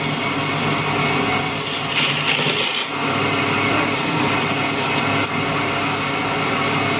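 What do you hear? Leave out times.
Wood lathe running while a cutting tool shaves a spinning wooden chair-leg blank. A continuous rasping scrape sits over the steady hum of the machine.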